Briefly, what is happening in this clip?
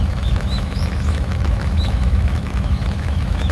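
Small birds chirping in forest: many short, high chirps, one after another, over a steady low rumble.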